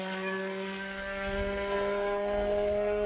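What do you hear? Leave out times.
Rally cars at full throttle on a special stage, their engine notes climbing and dropping sharply through gear changes as they go by one after another.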